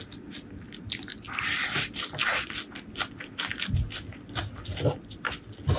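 Close-miked eating: crunching and chewing of a crisp, stringy fried food taken by hand, with many sharp crackles and a dense stretch of crunching about one and a half seconds in.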